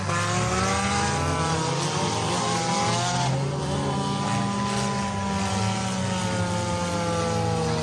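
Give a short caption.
Several figure-8 race cars' engines running hard in a heat race, their pitches repeatedly rising and falling as the drivers get on and off the throttle.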